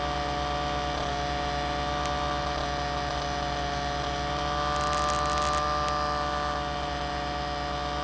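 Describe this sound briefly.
Aircraft motor and propeller running steadily at constant speed in level flight, heard through the onboard camera's microphone as a steady drone with several fixed tones.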